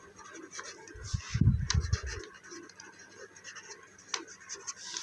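A pen scratching across a ruled notebook page as a heading is written, in faint strokes with a few small ticks. A dull low thump comes about one and a half seconds in.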